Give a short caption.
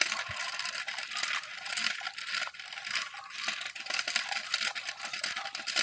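Measuring wheel rolling along a concrete sidewalk, with a steady run of small clicks and rattling.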